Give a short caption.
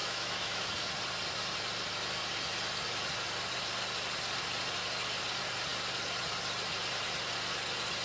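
Kohler Command 16.5 OHV lawn-tractor engine running at a steady idle, with no throttle linkage hooked up, so it runs at whatever speed it settles to.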